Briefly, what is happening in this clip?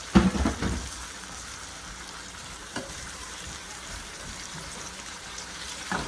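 Onion, garlic, ginger and chilli masala sizzling as it fries in a steel pan, stirred with a spoon that clicks against the pan.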